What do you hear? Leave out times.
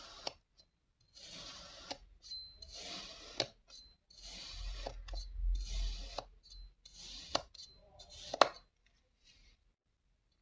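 A thin knife blade slicing through kinetic sand.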